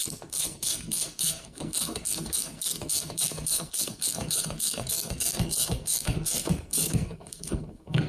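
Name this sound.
ratchet driver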